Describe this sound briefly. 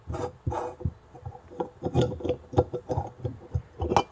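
Mini backpacking stove being unscrewed from its gas canister.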